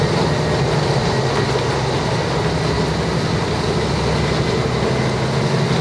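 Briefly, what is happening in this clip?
Diesel railcar running at speed, heard from inside the passenger cabin: a steady engine drone with rail and wheel noise.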